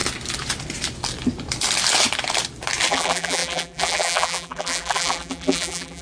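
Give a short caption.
Plastic wrapper of a trading-card pack crinkling and tearing as it is pulled open by hand, in irregular bursts.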